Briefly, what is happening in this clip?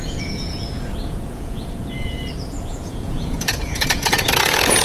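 Birds chirping with short high calls over a low background rumble.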